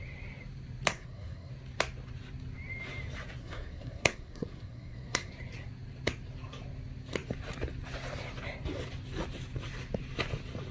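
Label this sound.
scissors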